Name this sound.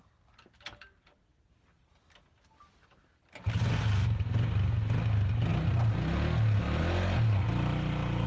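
motorcycle engine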